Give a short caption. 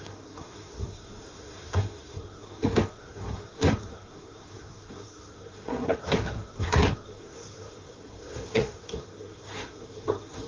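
Irregular light clicks and taps of almonds and fingers against a stainless steel mesh strainer while hot blanched almonds are being peeled, over a faint steady hum.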